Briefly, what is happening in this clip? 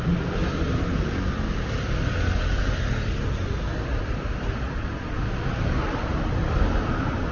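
Street traffic: cars passing on the road alongside, a steady low rumble of engines and tyres.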